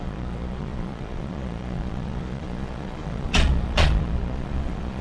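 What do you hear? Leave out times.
Steady low rumble of wind and road noise from a bicycle ride.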